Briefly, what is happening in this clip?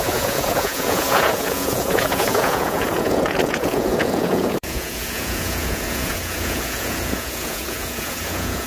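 Motorboat running at speed, its wake and spray rushing, with wind buffeting the microphone.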